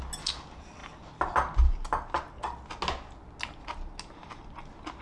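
Table sounds of a meal: chewing, with chopsticks and a spoon clicking against plates and bowls in many short, sharp taps. A heavier low thump comes about one and a half seconds in, like something set down on the table.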